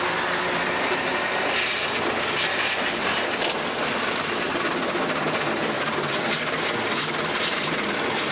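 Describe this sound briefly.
Massey Ferguson 275 tractor's four-cylinder diesel engine running steadily under way, heard from the driver's seat, with mechanical rattling from the machine.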